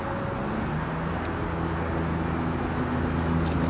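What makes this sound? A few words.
engine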